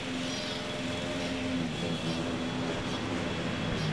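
Bald-faced hornets buzzing at the nest, a steady low hum of many wings with several faint pitches that waver and overlap.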